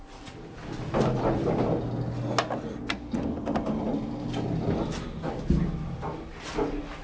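Mitsubishi elevator's two-panel centre-opening car doors sliding, a rumbling run broken by several sharp clicks, over a steady low hum.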